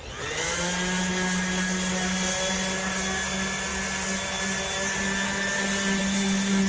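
Handheld power sander with a coarse pad starting up, winding up to speed within about half a second, then running steadily with a steady whine as it sands the enamel paint on a steel panel.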